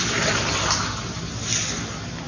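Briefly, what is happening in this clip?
A macaque tearing and biting a fibrous coconut husk.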